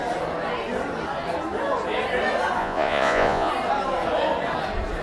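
Many people chatting at once, a steady hubbub of overlapping voices with no single voice standing out.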